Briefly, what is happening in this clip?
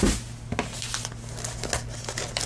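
Trading card packs being torn open and the cards handled on a table mat: the foil wrappers crinkle and tear, with frequent sharp clicks and snaps as the cards are flicked through and set down. A steady low hum runs underneath.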